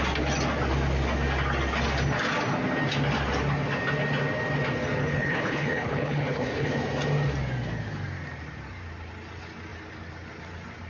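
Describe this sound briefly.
Excavator's diesel engine running under load inside the cab as the machine tracks along a muddy road, with frequent metallic clanks and knocks over the steady drone.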